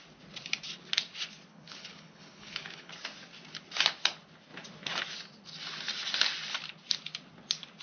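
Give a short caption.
Pattern paper rustling and crinkling in irregular bursts with sharp crackles, as the cut sheet is shifted and folded to close the bust dart.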